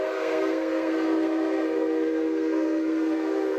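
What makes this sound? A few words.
train whistle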